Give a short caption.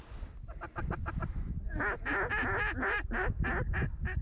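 Mallard-style duck quacking.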